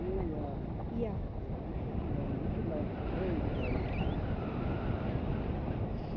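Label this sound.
wind noise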